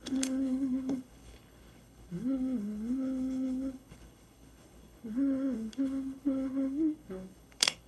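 A woman humming a simple tune with her lips closed: a long held note, then a note that rises and holds, then a run of shorter notes. A sharp click comes near the end.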